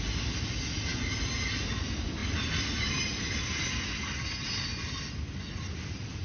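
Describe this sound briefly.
Double-stack container well cars of a freight train rolling past: a steady rumble of steel wheels on rail.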